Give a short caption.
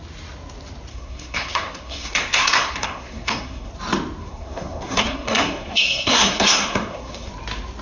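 Irregular metallic clicks, knocks and a brief scrape as the lid and clamp knobs of a portable steam sterilizer (autoclave) are handled and fitted.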